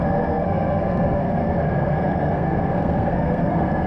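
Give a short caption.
Cabin noise of a BO 105 helicopter in flight: the twin turboshaft engines' steady high whine over a constant rush of rotor and airflow noise, unchanging throughout.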